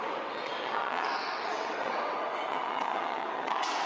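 Racquetball bouncing and being struck by a racquet in an echoing indoor court, with one sharp hit near the end, over steady background noise.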